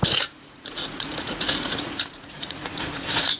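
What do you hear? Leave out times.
Pliers cutting and twisting the binding wire off bamboo border edging, making a string of sharp clicks and snips at uneven intervals.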